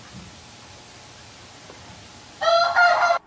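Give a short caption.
Fowl calling in turn. First comes a fast run of clucks.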